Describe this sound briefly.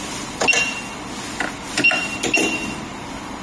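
Keys on a 686A 48-key cash register keyboard being pressed one at a time, each press giving a click with a short high beep.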